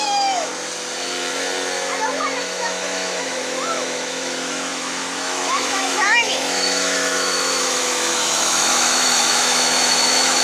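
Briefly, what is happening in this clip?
Upright vacuum cleaner motor running steadily, its hum shifting in pitch a few times, while a baby makes short squeals and coos over it now and then.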